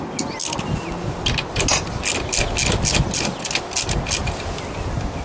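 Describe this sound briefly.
Ratchet wrench with a 10 mm socket clicking as it is worked back and forth to loosen a car battery terminal nut.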